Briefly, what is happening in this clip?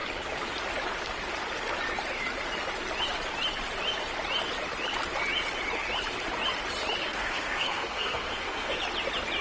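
Shallow rocky stream running and splashing over stones, a steady rush of water.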